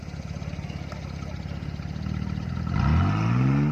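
Two-door Jeep Wrangler Rubicon's engine running at low revs as it crawls through deep mud ruts. About two and a half seconds in it is revved hard, the pitch rising and then falling back. A second rev starts at the very end.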